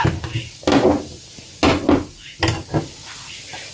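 Spoon scraping and knocking against a non-stick kadhai as cooked coconut-and-jaggery filling is stirred and scraped out into a bowl: about six sharp knocks in the first three seconds, then quieter.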